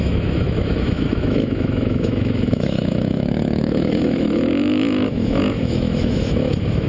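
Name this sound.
dirt bike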